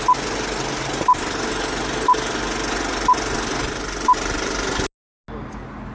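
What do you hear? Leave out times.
Countdown-leader beeps.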